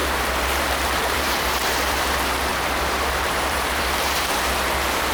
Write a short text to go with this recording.
Sound of the waves, At the beach, Zoom H2n MS+XY